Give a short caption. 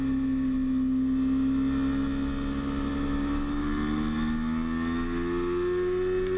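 Sport motorcycle's engine running hard on track, heard from a handlebar-mounted camera, its pitch rising and falling with the throttle through the corners.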